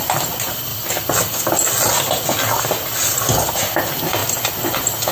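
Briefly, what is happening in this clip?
Wooden spoon beating and scraping a thick croquette béchamel in a stainless steel pan, with irregular, rapid knocks and clicks of the spoon against the pan. The sauce has been worked until it is stiff and almost done.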